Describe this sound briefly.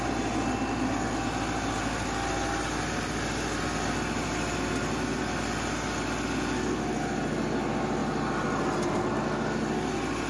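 Massey Ferguson 385 tractor's four-cylinder diesel engine running steadily under load while pulling a three-tine chisel plough through the soil.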